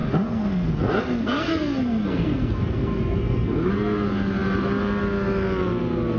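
Sport-bike engines revving: several quick throttle blips rise and fall in pitch over the first couple of seconds, then an engine holds a steady note from about four seconds in, over a constant low rumble.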